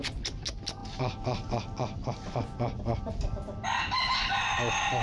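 Chickens clucking in a quick, even run of short calls, then a rooster crowing loudly for over a second near the end.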